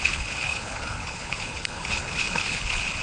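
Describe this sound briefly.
Skis sliding over snow on a downhill run: a steady hiss, broken by a few sharper scrapes and knocks.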